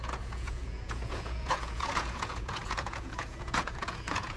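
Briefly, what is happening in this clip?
Hot Wheels blister-pack cards clicking and rustling against one another and the metal display pegs as a hand flips through them, in quick irregular clacks, over a steady low hum.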